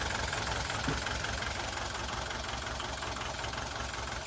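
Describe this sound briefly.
Sailboat's inboard marine diesel engine idling with a steady, even knocking clatter.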